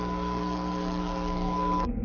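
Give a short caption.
Steady electrical hum made of several fixed tones.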